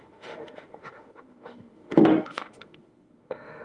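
Hands rustling and clicking against upholstery fabric and foam, with one louder thud about two seconds in. Near the end a cordless drill's motor starts whirring steadily as it begins driving a small self-tapping screw into the edge of the hardboard.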